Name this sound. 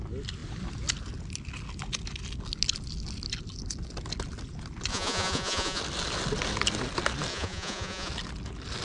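plastic bag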